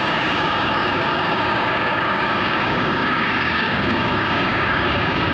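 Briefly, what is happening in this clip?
Boeing 727-281 Advanced Super 27's three Pratt & Whitney JT8D turbofans.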